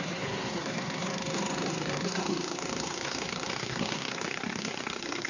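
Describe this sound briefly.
A boat's engine running steadily.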